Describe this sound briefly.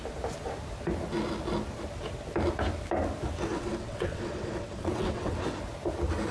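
A hot plastic-welding iron's tip scraping and tapping against the plastic headlight housing while filler is worked into the crack around the broken mounting tab: irregular short scrapes and light clicks.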